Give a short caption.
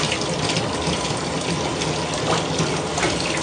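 Bathtub faucet running steadily into shallow water in the tub, with a few short splashes as a cat slaps at the water.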